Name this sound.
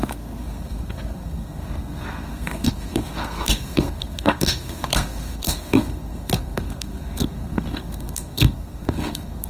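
slime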